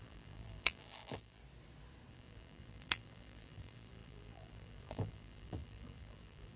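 Small bonsai scissors snipping shoots while thinning out a conifer's foliage: two sharp snips, about a second in and about three seconds in, then a few softer cuts later.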